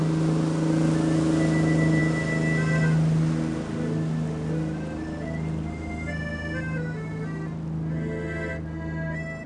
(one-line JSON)
{"title": "Pont d'Arcole, Paris, France - Accordion", "date": "2016-09-23 16:00:00", "description": "A very young tramp is playing accordion on the pont d'Arcole.", "latitude": "48.86", "longitude": "2.35", "altitude": "30", "timezone": "Europe/Paris"}